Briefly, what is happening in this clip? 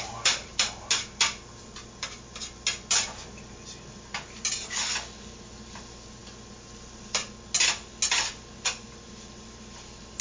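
A cooking utensil stirring ground turkey and tomatoes in a pan, knocking and scraping against the pan in many sharp, irregular strokes.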